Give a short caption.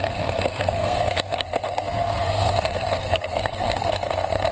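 Mountain bike descending a rocky dirt trail, heard from a handlebar-mounted camera: a steady rushing noise with frequent rattles and knocks as the bike rolls over rocks and bumps.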